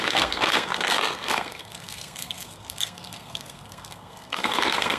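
Plastic candy bag crinkling as it is handled, dense crackling for the first second and a half, then faint rustling, with another short burst of crinkling near the end.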